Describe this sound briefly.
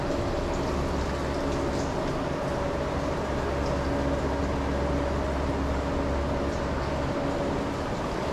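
Steady machine hum with a continuous water-like rushing over it.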